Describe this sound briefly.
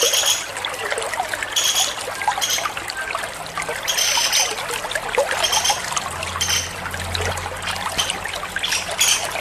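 Female pelatuk sampit, a small woodpecker, calling in repeated short, high-pitched chattering bursts (ngecret).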